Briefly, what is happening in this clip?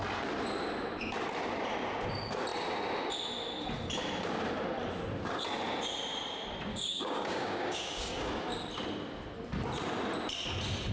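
Squash rally: a run of sharp ball strikes off rackets and court walls, echoing in a large hall, with short high squeaks of court shoes on the wooden floor in between.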